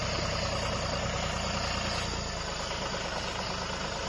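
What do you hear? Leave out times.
John Deere tractor engine running as the tractor is driven slowly.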